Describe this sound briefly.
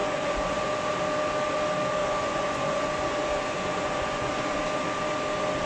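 Graphics-card cooling fans of a crypto-mining rig running steadily at about 80–90% speed.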